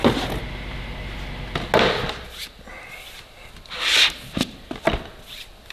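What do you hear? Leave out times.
Pneumatic nail gun firing into a drawer's hardboard bottom panel: a string of sharp shots at uneven intervals, about a dozen in all.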